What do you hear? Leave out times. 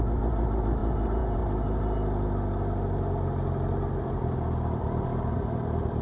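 Suzuki Hayabusa's inline-four engine heard from on board while riding, with wind rushing past.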